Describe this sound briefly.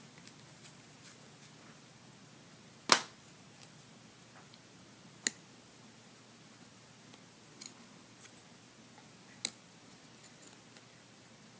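Wooden popsicle sticks clicking against each other as they are set onto a glued layer: three sharp clicks spread across the stretch.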